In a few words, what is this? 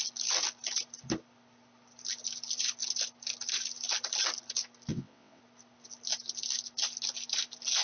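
foil wrapper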